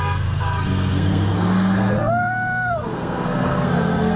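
Two short car-horn toots near the start, then a car engine revving hard under full acceleration from a standing start. The pitch climbs, holds high, and drops sharply about three seconds in at a gear change, then starts climbing again.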